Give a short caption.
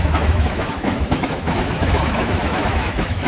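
A freight train of loaded flat wagons rolling past close by: a steady rumble and rush of wheels on rail, with repeated clacks as the wheels cross the rail joints.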